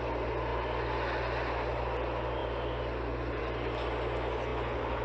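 Steady rushing rumble of a roller coaster train running along its steel track, over a constant low hum.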